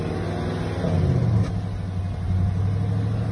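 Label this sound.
truck exhaust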